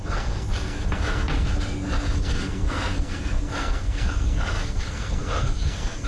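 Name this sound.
footsteps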